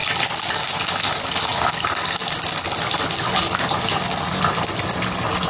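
Four eggs frying in hot oil in a nonstick pan, sizzling steadily with a dense spatter of small crackles.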